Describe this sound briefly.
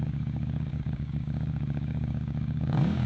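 KTM 890 Duke's parallel-twin engine revved at standstill through a titanium Austin Racing slip-on exhaust, with quick throttle blips rising and falling in pitch.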